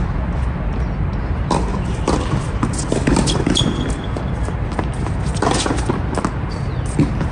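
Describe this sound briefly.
Tennis balls struck by rackets and bouncing on a hard court during a rally.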